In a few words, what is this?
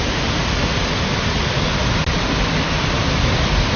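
river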